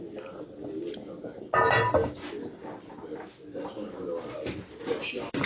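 Pot of meat at a rolling boil with metal cookware being handled. A short vocal sound comes about one and a half seconds in, and there is a sharp knock just before the end.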